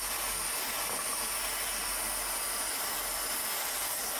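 Handheld jeweller's torch flame hissing steadily as it heats a piece of copper sheet to anneal it.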